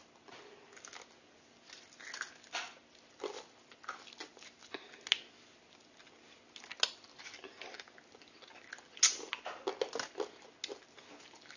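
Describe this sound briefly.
Close-up mouth sounds of crispy Popeyes fried chicken being bitten and chewed: irregular sharp crunches of the breaded skin with quieter chewing between.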